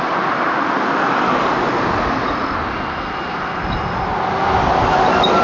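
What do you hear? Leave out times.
Twin jet engines of a Boeing 777-300 airliner at takeoff thrust.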